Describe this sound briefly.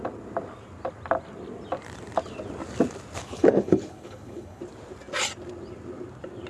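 Flat-bladed knife cutting a thin rolled sheet of maida dough into diagonal strips on a wooden board.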